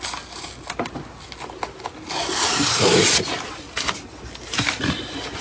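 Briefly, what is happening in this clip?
An adhesive mesh stencil transfer peeled off its backing sheet.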